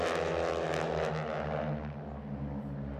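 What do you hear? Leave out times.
A formation of four North American T-6 Texans flying by low, their nine-cylinder Pratt & Whitney R-1340 radial engines and propellers giving a loud, rasping drone.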